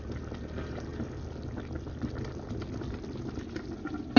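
Steady watery sound of liquid, with a brief loud knock near the end.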